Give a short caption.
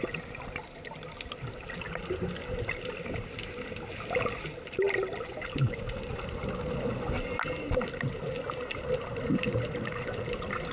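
Underwater sound through a camera housing just below the surface: scattered sharp clicks and pops with gurgling water and bubbles.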